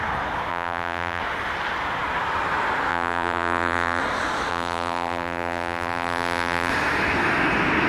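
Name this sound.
jet airliner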